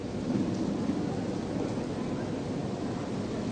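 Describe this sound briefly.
Steady, rain-like rustling from a congregation leafing through their Bibles to find the announced verse.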